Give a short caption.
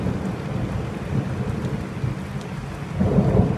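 Thunder rumbling over steady rain.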